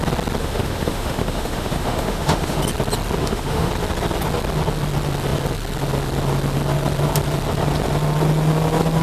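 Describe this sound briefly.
Citroën Saxo VTS engine heard from inside the cabin while driven hard around a track. Its pitch climbs and falls with throttle and gear changes, over steady road and wind rush.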